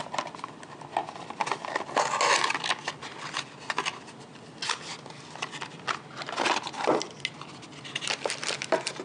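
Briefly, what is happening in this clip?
Thin clear plastic packaging bags crinkling and rustling in irregular bursts as items are pulled out of them, with a few sharp clicks and knocks in between.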